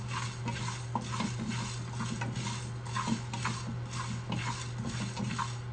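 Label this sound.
spatula stirring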